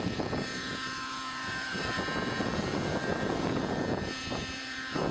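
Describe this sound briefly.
Raptor SE 50 radio-controlled helicopter's two-stroke nitro glow engine running at a steady high pitch with its rotor blades spinning.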